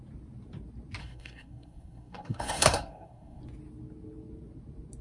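Hands handling small parts and tools on a workbench: scattered faint clicks and ticks, with one louder burst of handling noise about two seconds in that lasts about half a second.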